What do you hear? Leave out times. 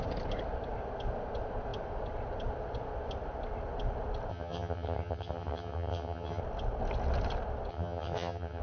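Steady road and engine noise inside a moving car.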